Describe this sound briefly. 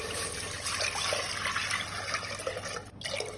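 Water pouring in a steady stream into an empty stainless steel pot, splashing on the metal.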